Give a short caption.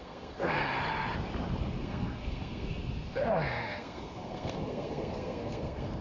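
Wind buffeting the microphone over the steady rush of surf breaking on a rocky shore.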